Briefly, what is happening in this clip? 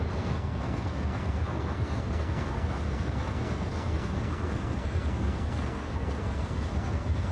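Freight cars (covered hoppers and boxcars) of a mixed freight train rolling past at steady speed: the steady, unbroken noise of steel wheels running on the rails.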